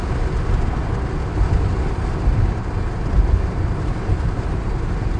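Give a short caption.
Car cabin interior while driving on a busy road: a steady low rumble of engine and road noise, with a fainter rushing haze above it.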